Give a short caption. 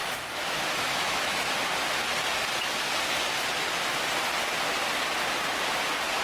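Heavy thunderstorm rain pouring steadily, an even hiss.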